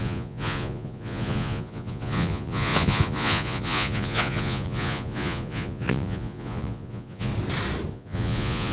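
A scratchboard tool scratching lines into the black coating of a scratchboard, a series of short, fast strokes that come most thickly in the middle.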